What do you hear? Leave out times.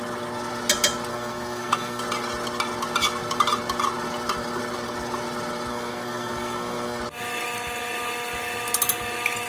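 KitchenAid stand mixer running steadily while beating the cream cheese and heavy cream filling.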